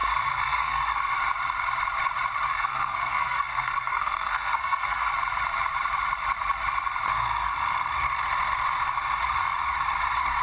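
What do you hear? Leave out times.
Ducati Sport 1000's air-cooled L-twin engine and road noise as the motorcycle rides along at low speed, an even, steady noise with no sharp changes.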